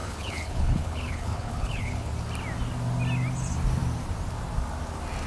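A bird calling: a short chirp repeated about six times, roughly one every half second, stopping a little past the middle. Under it is a faint, low, steady hum.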